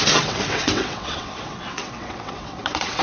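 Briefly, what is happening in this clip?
A cat rolling on carpet, scrabbling and batting at a feather wand toy.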